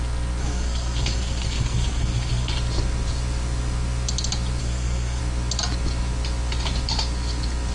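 Computer keyboard keys and mouse buttons clicking in scattered short runs as a file name is typed, over a steady low hum.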